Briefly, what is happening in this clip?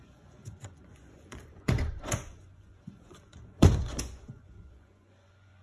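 A uPVC window being handled and shut: a few light clicks.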